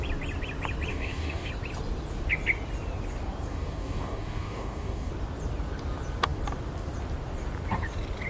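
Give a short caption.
Green parrots in a treetop giving short, scattered calls.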